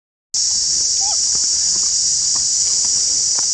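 A steady, high-pitched drone of insects in the trees, cut by a brief silence just after the start.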